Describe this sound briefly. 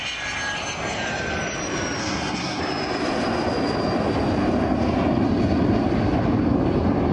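Learjet 75 twin turbofan engines at take-off power: a steady whine as the jet rolls down the runway.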